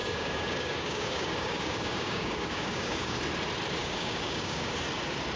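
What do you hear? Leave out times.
Pratt & Whitney Canada PT6 turboprop of a Cessna 208B Grand Caravan EX running as the aircraft taxis: a steady, high turbine whine over loud propeller and engine noise.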